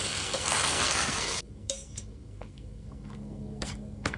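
Stir-fry sizzling in the pan, cutting off abruptly about one and a half seconds in. Then a few light clinks of chopsticks against a plate.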